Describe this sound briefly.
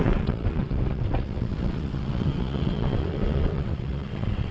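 Riding noise on a Yamaha NMAX scooter in motorcycle traffic.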